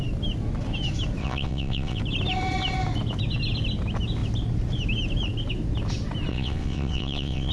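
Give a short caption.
A group of domestic chicks peeping.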